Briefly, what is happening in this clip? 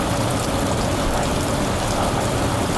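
Steady rain falling, with scattered drops ticking.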